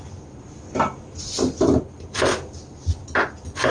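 Chef's knife cutting a peeled potato into chunky cubes on a wooden cutting board: about six separate knocks of the blade on the board at an uneven pace, the loudest about two and a half seconds in and just before the end.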